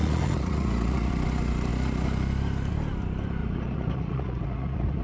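Motorcycle engine running while riding a rough dirt track, with a few short knocks in the second half as the bike jolts over the bumps.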